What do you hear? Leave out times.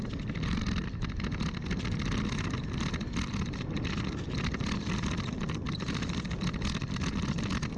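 Wind rushing and buffeting over a handlebar-mounted camera's microphone while riding, with a steady low rumble from the wheels on the pavement.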